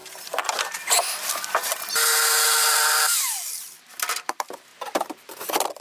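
Wood being knocked and handled, with a power saw's motor running steadily for about a second midway and then winding down, followed by more scattered clatter of wood and tools.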